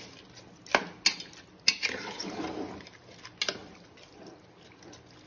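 A metal spoon stirring a wet mixture of minced meat, chana dal and water in a pressure cooker: a soft sloshing swish, with about five sharp clinks of the spoon against the pot.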